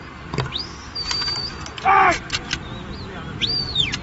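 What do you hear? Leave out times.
A handler's shepherd's whistle giving commands to a working sheepdog: a series of short, high whistled notes that rise, hold and fall.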